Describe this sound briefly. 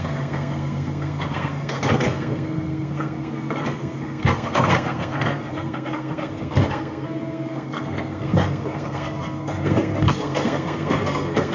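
Hitachi hydraulic excavator's diesel engine running steadily while the machine works. Irregular knocks, clanks and cracks come from the bucket and tracks working through logs, branches and soil.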